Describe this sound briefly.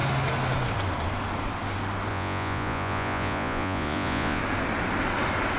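Boeing 777-200LR's General Electric GE90 turbofans running at taxi power as the jet turns.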